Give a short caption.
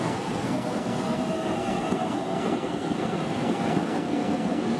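A JR Kyushu 813 series electric train pulling away and accelerating.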